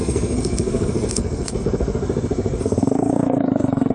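Kawasaki Dominar 400's single-cylinder motorcycle engine idling with a steady pulsing beat. Two sharp clicks come a little after a second in. About three seconds in, the engine note rises slightly and grows fuller.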